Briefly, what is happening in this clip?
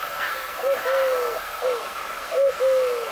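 A bird cooing in low phrases of three notes.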